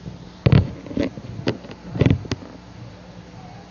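Handling noise from a handheld wireless microphone being picked up and passed over: a handful of knocks and bumps, the two loudest a little under a second in and just after two seconds in, with lighter taps between.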